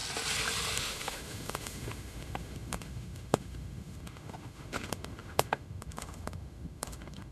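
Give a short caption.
Crinkling and rustling of a foil seasoning sachet being opened and emptied into a cooking pot.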